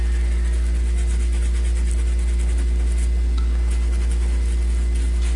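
Steady low hum, with faint, irregular scratchy strokes of a paintbrush rubbing paint through a stencil onto fabric.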